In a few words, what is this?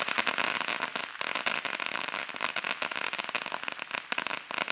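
firework fountain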